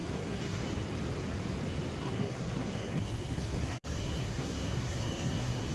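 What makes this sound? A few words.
ambient noise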